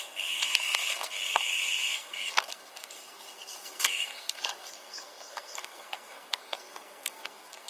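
An insect buzz, steady and high-pitched, in three pulses of under a second each, stopping about two seconds in. Then a few soft clicks and taps as a wooden spoon works rice in a metal pot and containers are handled.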